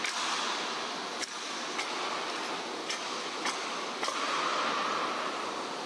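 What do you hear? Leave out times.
Steady rain falling, with frequent sharp taps of drops throughout.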